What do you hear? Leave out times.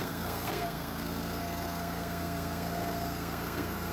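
Log splitter's 20 hp Honda engine running steadily.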